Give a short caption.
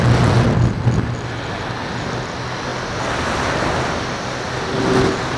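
Twin electric motors and propellers of a Dynam DC-3 radio-controlled model plane, heard from a camera on its fuselage with heavy wind rush on the microphone.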